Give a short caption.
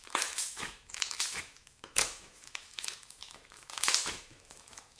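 Hands squeezing, kneading and stretching a large mass of glossy slime, making wet squelches and many short sharp clicks and pops in bursts.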